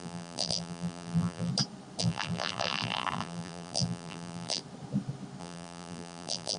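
Computer mouse clicking, mostly in quick pairs, with a short run of clicks about three seconds in.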